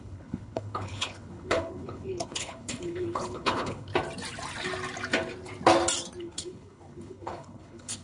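A thick mutton marag paste of ground nuts and spices frying in oil in an aluminium pot, bubbling and spluttering with frequent small pops. This is the browning stage of the paste, before water is added.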